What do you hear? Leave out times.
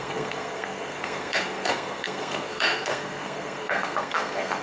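Plastic spoon stirring thick dosa batter in a glass bowl, making short clicks and taps against the glass at an uneven pace.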